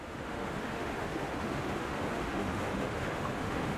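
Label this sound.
water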